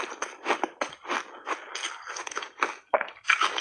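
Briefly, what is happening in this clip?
Ice being bitten and chewed.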